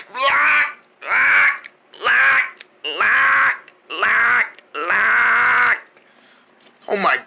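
A voice making a run of about six drawn-out, wordless vocal noises, each half a second to a second long and swooping in pitch. It is a reaction of disgust at drinking bad-tasting milk.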